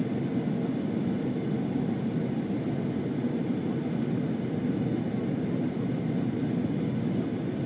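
Jet airliner cabin noise: the steady, even low rumble of the engines and airflow heard from inside the cabin during the descent to land.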